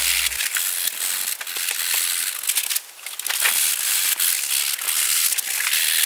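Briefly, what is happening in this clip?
Hand sanding of a rigid plastic steering wheel filled with PlastiFix, using folded sandpaper and a narrow sandpaper strip.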